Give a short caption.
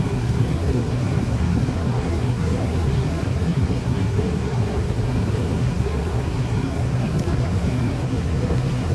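Cabin sound of a 2011 NABI 416.15 transit bus, its Cummins ISL9 inline-six diesel running steadily with drivetrain and road noise.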